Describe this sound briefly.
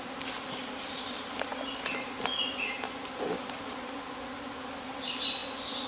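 Steady buzzing drone of insects, an even low hum.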